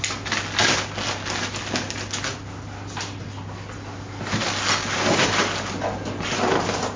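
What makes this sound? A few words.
plastic packaging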